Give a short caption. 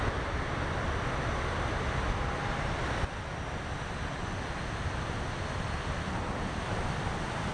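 Loud, steady rushing of air over the microphone of a motor glider's onboard camera as the glider glides low and lands on grass.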